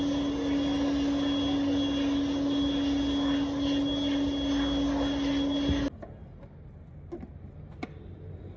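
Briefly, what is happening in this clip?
Compressed-air blow gun blowing dust out of a car's pleated panel air filter.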